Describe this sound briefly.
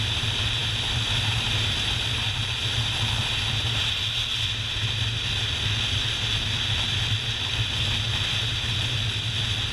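Motorcycle engine and wind noise on a bike-mounted camera while riding at road speed, steady for most of the time.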